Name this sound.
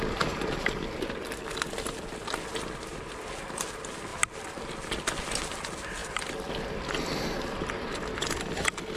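wind noise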